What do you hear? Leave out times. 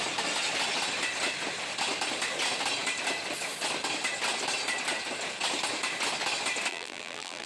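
Diesel locomotive's engine running with a steady low hum as it comes by.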